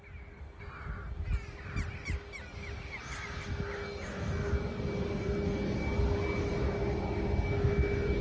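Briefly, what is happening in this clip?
Aircraft engines running with a steady whine over a low rumble, growing louder throughout.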